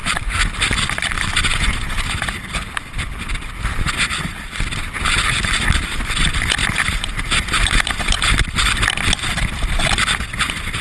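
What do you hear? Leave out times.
Mountain bike riding fast down a dry dirt trail: tyres crunching over the dirt, with the bike's chain and frame rattling and knocking irregularly over bumps, and wind rumbling on the microphone.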